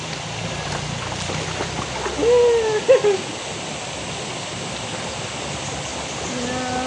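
Shallow river water burbling steadily. About two seconds in comes a short, high call from a voice, rising and falling, the loudest sound here. A lower voice joins near the end.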